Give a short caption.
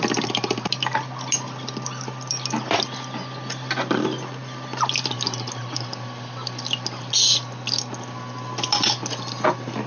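Wire whisk beating eggs in a glass bowl.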